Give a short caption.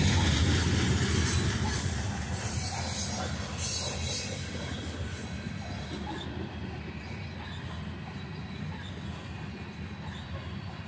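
Covered hopper cars of a freight grain train rolling past, a heavy low rumble with wheels clacking over the rail joints.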